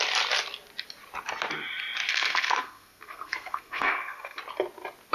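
Cardboard motherboard packaging being handled: paper and cardboard rustle and scrape in two spells as the white inner box is pulled out of the outer box, with a sharp tap of cardboard a little past the middle.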